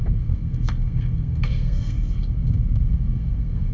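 Light rustling and a few short clicks of paper cutouts being handled and pressed down onto a collage sheet on a tabletop, over a steady low room hum.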